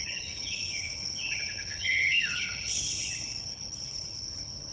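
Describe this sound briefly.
Birds singing in short, varied phrases over a steady, high-pitched insect trill, with a faint low hum underneath.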